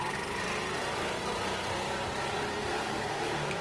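Auto-rickshaw (keke) engine running steadily, a loud, even, hissy noise that holds level throughout.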